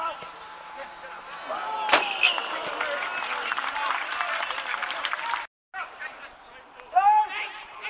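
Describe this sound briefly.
Shouts and calls of players and spectators on a football pitch during open play.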